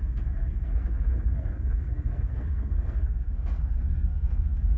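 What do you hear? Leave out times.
Steady low drone of the ferry's engines and hull vibration, heard inside a passenger cabin while the ship is under way, with a faint high hum over it and a few light clicks.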